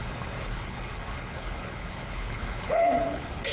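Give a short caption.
Tamarind gravy with oil and tempering bubbling steadily in a steel pan, with a few faint spoon-stirring sounds.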